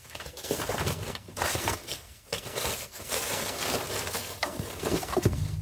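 Black plastic garbage bags rustling and crinkling as they are pulled and shifted by hand inside a metal dumpster, in irregular bursts.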